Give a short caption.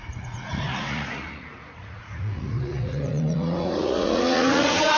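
Performance car engines accelerating hard past on the road.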